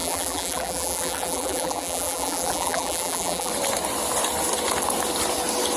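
Steady outdoor hiss picked up by a police body-worn camera's microphone while the wearer walks across a dirt and gravel yard, with a faint steady hum and scattered light clicks.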